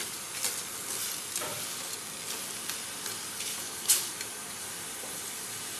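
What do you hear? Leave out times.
Metal tongs knocking and scraping against an aluminium pot as whole prawns are stirred in it, a few separate clacks over a steady hiss.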